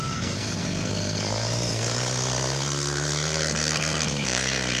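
Dirt bike engine accelerating, its pitch climbing over the first couple of seconds, then held high, with a brief break about four and a half seconds in.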